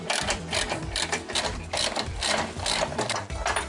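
Hand ratchet wrench clicking as it undoes screws, a quick, uneven run of clicks about four a second.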